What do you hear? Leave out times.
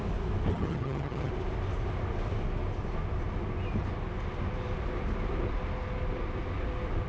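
Wind rumbling on a bicycle-mounted action camera's microphone while riding, over street traffic.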